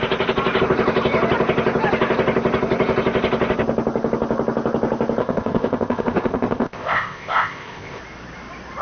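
A boat's engine running with a fast, steady chug, which cuts off suddenly about six and a half seconds in. A dog then barks twice.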